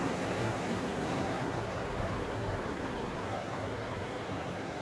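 Sea surf breaking and washing over a shallow sandy beach: a steady rush of water that eases off slightly.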